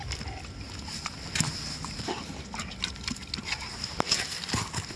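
German shepherd moving about with a ball in its mouth: scattered small clicks and scuffs at an irregular pace, over a steady low rumble.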